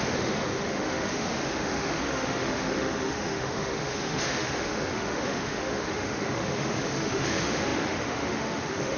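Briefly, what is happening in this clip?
Voronezh AKKB 8046.01 4000-tonne hot forging press running.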